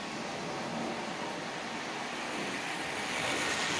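Marx tin toy train of 3/16-scale cars running on metal toy-train track, a steady rolling rumble and rattle of tin cars and wheels. It gets louder about three seconds in as the train passes close.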